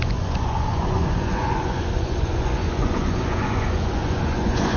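Crickets trilling steadily at night, a continuous high-pitched chorus over a faint low rumble.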